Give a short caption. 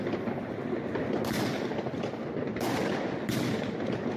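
Aerial consumer fireworks bursting in quick succession.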